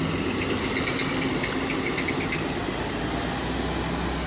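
2009 NABI 40-LFW hybrid-electric transit bus driving away, its engine and drive running steadily, with a low rumble that grows stronger over the last second or so.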